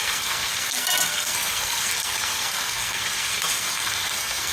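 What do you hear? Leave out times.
Steady sizzling hiss of frying, with a spoon stirring a saucepan of melted butter and hot sauce.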